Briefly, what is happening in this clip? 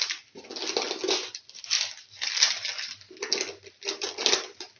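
Ghee crackling and sizzling as it melts and heats in a pan.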